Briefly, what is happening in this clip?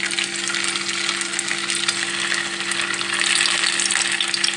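Raw köfte meatballs frying in hot oil in a pan.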